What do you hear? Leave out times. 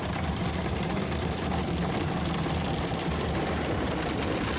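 Automatic car wash heard from inside the car: water and rotating brushes beating on the body and windows over a steady low rumble.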